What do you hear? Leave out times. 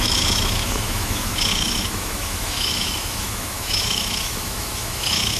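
Long-haired calico cat purring steadily and close up.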